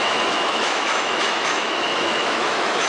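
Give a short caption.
New York City Subway train running past the platform.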